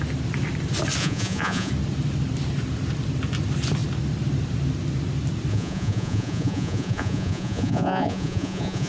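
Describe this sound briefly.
String and wooden craft sticks being handled while a knot is tied: scattered light clicks and rustles over a steady low room hum.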